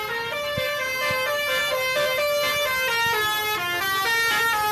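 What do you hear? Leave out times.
A bus's telolet horn, a multi-tone air horn, playing a quick tune.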